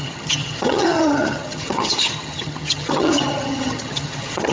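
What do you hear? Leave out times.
Tennis rally on a hard court.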